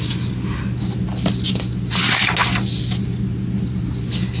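Sheets of drawing paper being handled and turned: a few short, faint rustles, the largest about two seconds in, over a steady low hum.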